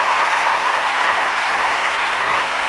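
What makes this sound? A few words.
applause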